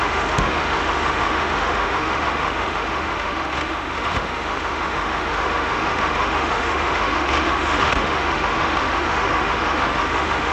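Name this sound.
tractor engine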